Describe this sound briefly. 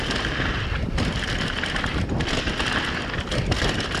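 Wind rushing over a mountain bike rider's action camera microphone, with tyres rolling over the dirt trail and the bike rattling on a fast stretch. The noise dips briefly a few times.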